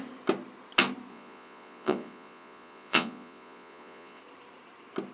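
Sharp knocks, about six at uneven intervals, each with a short ring, as a Kohler Command Pro V-twin crankshaft is shoved back and forth by hand to its end stops, moving through its end play.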